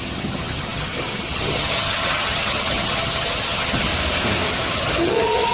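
A large drum fan blowing styrofoam 'snow', a steady rush of air over a low motor hum that grows louder about a second in. Near the end a person cries out in a long, high squeal.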